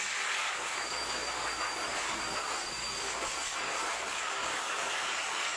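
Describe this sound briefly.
Pet grooming dryer blowing steadily through its hose onto a wet dog, a loud even rush of air with a thin high whine on top.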